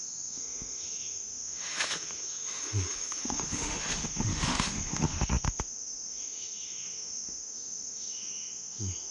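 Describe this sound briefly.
Steady high-pitched drone of insects in summer woods.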